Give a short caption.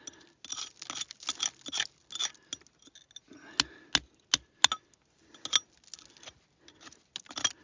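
Hammer tapping a cold chisel into rock: sharp metallic clinks, some single and spaced.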